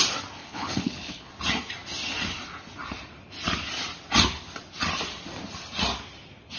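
Two golden retrievers play-fighting, giving a string of short, rough play-growls and huffs at irregular intervals about a second apart, the loudest just after the start and about four and a half seconds in.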